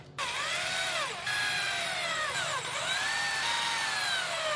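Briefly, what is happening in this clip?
Corded electric drill driving screws into wooden slats in repeated trigger-controlled bursts, its motor whine rising and falling in pitch with each squeeze.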